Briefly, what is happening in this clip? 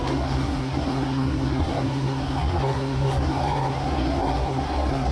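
Running sound inside the motor car of an E233 series 7000 electric commuter train at speed: a steady rumble of wheels on rail, with the steady hum of the traction motors.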